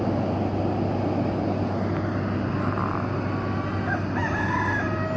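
A rooster crowing once, faint against a steady background rumble with a low hum: a drawn-out call in several pitched steps, strongest in the last two seconds.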